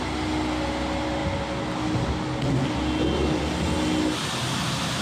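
Steady mechanical hum with a few held tones over a noisy background, with a single sharp click about two and a half seconds in. About four seconds in the hum stops and a brighter hiss takes over.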